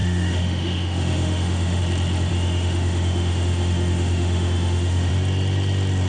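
X2 CNC mini mill running steadily as a quarter-inch end mill surfaces a block of graphite-impregnated nylon: an even machine hum with a high whine above it.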